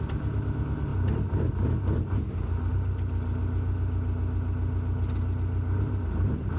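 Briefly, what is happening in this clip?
Detroit Diesel 8V71 two-stroke V8 of a 1968 GMC cab-over truck, heard from inside the cab while pulling through the gears of a 15-speed transmission. The engine pitch climbs and drops again several times as it revs up and is shifted.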